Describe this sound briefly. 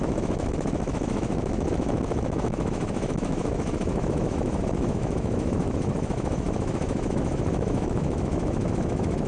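Steady low noise of a helicopter in flight, heard from aboard, with a faint high steady tone above it.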